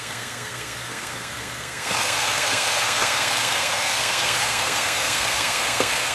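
Chicken livers sizzling and bubbling in a wok over a wood fire, a steady hiss that jumps louder about one and a half seconds in and cuts off suddenly just before the end.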